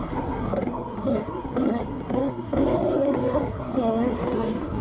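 Kawasaki KDX220's two-stroke single-cylinder engine heard on board while it is ridden on a dirt trail, its pitch rising and falling with the throttle.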